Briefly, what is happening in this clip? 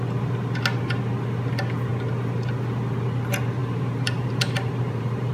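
Steady low hum of a small room, with scattered light clicks and taps as small hardware and a hex key are handled at the wooden joint.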